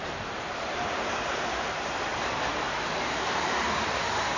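A passing road vehicle: a rush of traffic noise that swells to its loudest about three and a half seconds in, then eases off.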